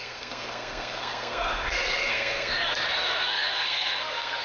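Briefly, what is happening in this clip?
A basketball bounced a couple of times on a hardwood gym floor at the free-throw line.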